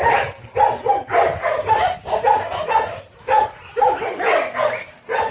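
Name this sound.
dog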